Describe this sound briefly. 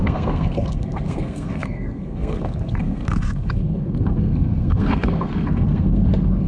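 Water splashing and sloshing in the shallows as a hooked fish is played and scooped into a landing net, with scattered clicks and knocks of rod, reel and net handling.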